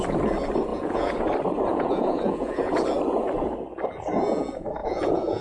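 Steady rushing wind and running noise on the open deck of a moving Seatran passenger ferry, with wind buffeting the microphone.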